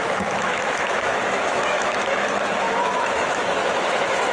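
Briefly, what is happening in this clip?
O-scale model passenger train running past on the layout track: a steady rolling rumble of metal wheels on rail, with background voices of people in the room.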